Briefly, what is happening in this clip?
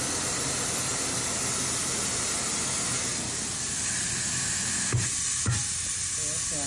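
Steady hiss of compressed air from an air hose inflating a tractor tire, broken by a few short loud knocks.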